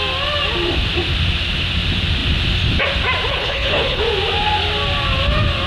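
Several wolves howling together: long overlapping howls that slide up and down in pitch, with a few short, sharp calls about halfway through.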